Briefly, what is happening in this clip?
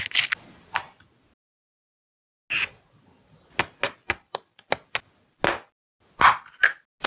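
Foil wrapper of a Kinder Surprise chocolate egg being handled and peeled off, with crinkling and tearing in two longer bursts and many sharp clicks and taps in between.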